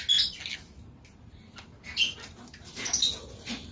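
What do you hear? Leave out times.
Small caged parrots, green-cheeked conures among them, giving short, high chirps and squawks at irregular intervals.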